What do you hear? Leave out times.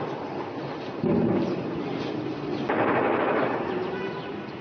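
Shelling heard across a town.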